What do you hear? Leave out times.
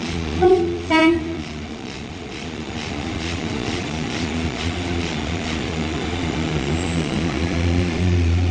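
Class 175 diesel multiple unit idling at the platform.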